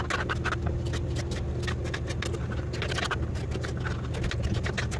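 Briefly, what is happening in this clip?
Kitchen knife dicing small cucumbers on a plastic cutting board: faint, quick, uneven taps of the blade going through the cucumber onto the board, in runs separated by short pauses.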